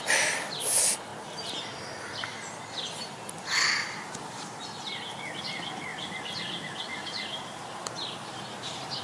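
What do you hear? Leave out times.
Small birds chirping, many short, quick calls throughout.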